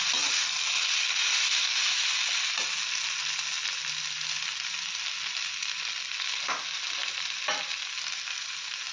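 Fried rice sizzling in a hot metal kadai while being stirred with a perforated metal spatula: a steady frying hiss, with the spatula scraping and clinking against the pan a handful of times.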